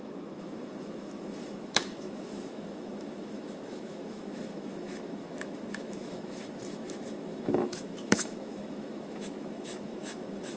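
Pencil scratching on drawing paper while sketching, with an eraser rubbed over the paper partway through. Sharp taps about two seconds in and twice near eight seconds.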